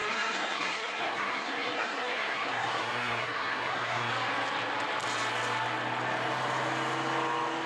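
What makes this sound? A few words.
race car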